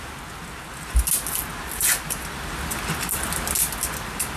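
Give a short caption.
Kitchen handling sounds: irregular light clicks and rustles of utensils and food being worked on a counter.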